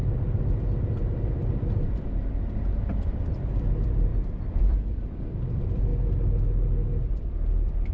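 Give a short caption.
Scania R450 articulated lorry's 13-litre six-cylinder diesel engine and road noise while driving, a steady low rumble. The engine note drops away and comes back several times.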